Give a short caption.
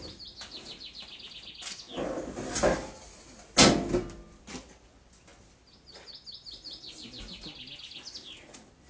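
Galvanised sheet-steel trailer panels clattering and knocking as they are handled.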